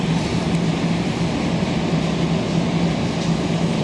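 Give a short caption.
Inside a Montreal Metro MR-63 rubber-tyred subway car: the train's steady low hum and running noise.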